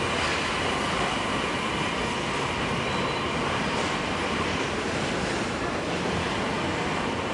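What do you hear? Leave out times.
Tokyu 1000 series electric train running on the rails.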